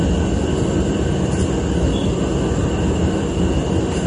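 Epson ET-15000 inkjet printer running while it prints an alignment page: a steady mechanical rumble, with two brief rustles near the end.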